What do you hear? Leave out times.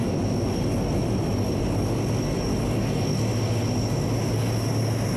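C-130 Hercules turboprop transports taxiing, their engines and propellers running in a steady loud drone with a low hum.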